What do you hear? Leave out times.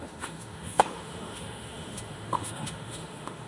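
Tennis rally: sharp pops of rackets striking the ball.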